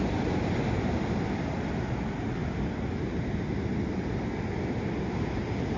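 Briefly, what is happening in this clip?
Ocean surf breaking and foam washing up the sand, a steady rushing that swells and eases with the waves, with wind buffeting the microphone.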